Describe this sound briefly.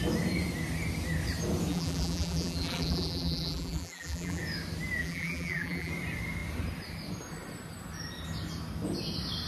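Outdoor ambience: birds chirping repeatedly over a steady low hum, with a few faint knocks.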